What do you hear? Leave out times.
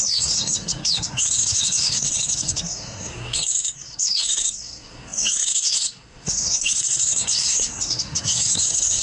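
Bird-lure recording of small songbirds chattering.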